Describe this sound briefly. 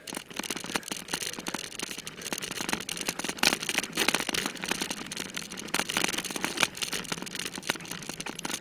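Bicycle ridden hard over a rough dirt and grass trail: a steady, dense rattling and crackling from the bike and the jolting camera mount, over tyre noise on the dirt.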